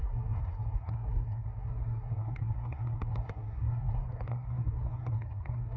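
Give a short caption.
Steady wind rumble and rolling road noise from a handlebar-mounted action camera on a bicycle riding over wet pavement.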